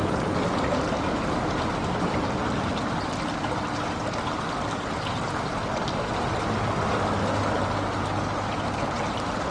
The river, cars passing by, a train.
Tech Note : Sony PCM-M10 internal microphones.
France métropolitaine, France, 22 July, ~17:00